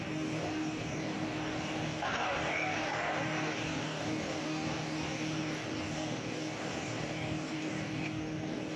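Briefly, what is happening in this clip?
TIG welding arc hissing steadily during a root pass on steel pipe, over a steady low hum, with a few brief louder rushes of hiss as filler rod is fed in.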